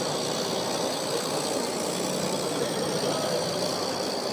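Live-steam model locomotive running: a steady, rapid mechanical clatter with a hiss above it.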